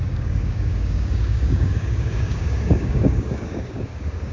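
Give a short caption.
Wind buffeting the microphone.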